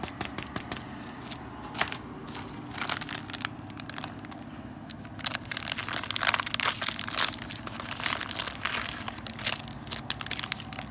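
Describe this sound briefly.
Plastic food packaging crinkling and crackling as it is handled and opened, a freeze-dried soup packet and its plastic tray among it.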